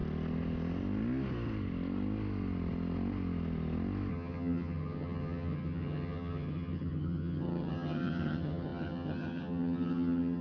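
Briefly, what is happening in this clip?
Dirt bike engine running under throttle, its pitch rising and falling again and again as it speeds up and eases off.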